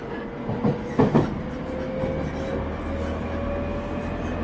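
Interior running sound of a JR 209 series 0 motor car. The traction-motor whine rises slowly in pitch as the train gathers speed, over a low running rumble, with a few sharp knocks about a second in as the wheels clatter over rail joints.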